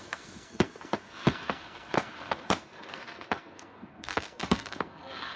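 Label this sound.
fireworks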